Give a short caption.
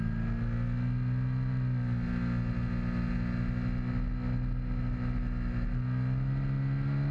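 Aprilia RSV Mille R's V-twin engine at full track pace.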